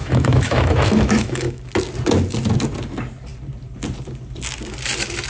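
Ribbed flexible exhaust hose being pushed onto the laser's exhaust port and handled: crinkling and rustling of the corrugated hose, with sharp clicks about one and two seconds in, then a softer rustle near the end.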